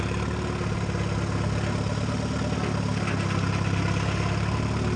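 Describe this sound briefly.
Allis-Chalmers WD tractor's four-cylinder engine running steadily while pulling a box blade.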